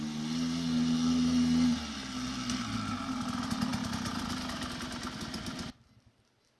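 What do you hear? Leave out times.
Off-road motorcycle engine running on a downhill dirt trail, its pitch rising and falling with the throttle, with some clatter.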